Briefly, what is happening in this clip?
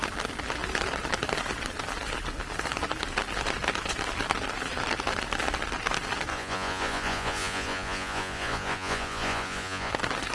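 Steady rain falling: an even hiss made of many small drop impacts, with no letup.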